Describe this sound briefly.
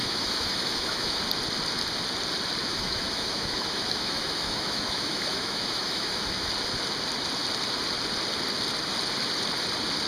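Whitewater river rapids rushing: a loud, steady wash of turbulent water that does not change.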